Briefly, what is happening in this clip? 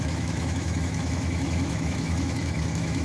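Pontiac Firebird drag car's engine idling loudly at the starting line, with a few brief throttle blips.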